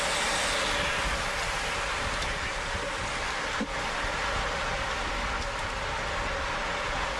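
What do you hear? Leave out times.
Road bicycle riding at race speed, heard from an onboard camera: steady wind rumble on the microphone over tyre and drivetrain noise, with a faint steady hum.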